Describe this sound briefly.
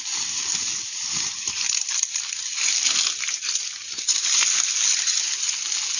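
Dry maize stalks, leaves and husks rustling and crackling as fully dried ears of corn are pulled and husked by hand.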